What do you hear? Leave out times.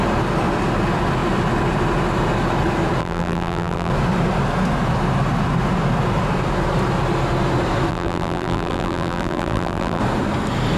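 Steady in-flight cabin noise of an Airbus A380 at cruise: an even hiss of airflow with a faint constant hum underneath.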